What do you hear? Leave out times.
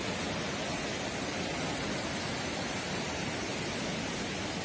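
Steady rushing of a river in flood, the water risen high and running fast.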